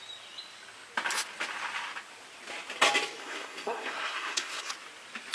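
A small handheld container being handled and twisted open: a run of clicks, rattles and light knocks lasting a few seconds, loudest a little under three seconds in.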